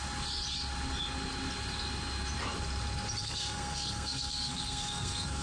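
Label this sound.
lovebird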